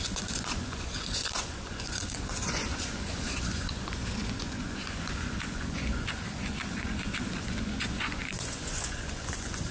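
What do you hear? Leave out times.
A knife carving a wooden spoon: short, irregular shaving cuts and scrapes of the blade through the wood.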